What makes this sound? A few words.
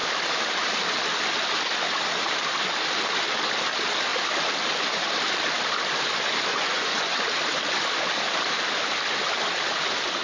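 stream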